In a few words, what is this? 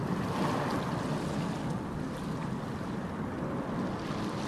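ambient noise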